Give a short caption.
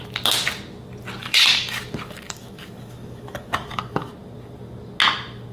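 Thick slime being squeezed and pressed between the hands, giving off a series of sharp, irregular pops and crackles.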